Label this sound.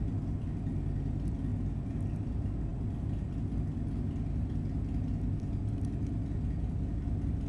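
machine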